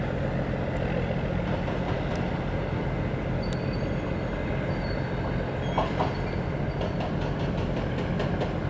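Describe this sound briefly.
Fishing boat's diesel engine running steadily: an even low drone with a noisy wash above it and a few faint high ticks.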